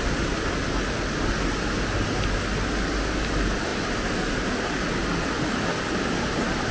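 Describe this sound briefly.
Steady rushing of a river, an even noise with no change in level.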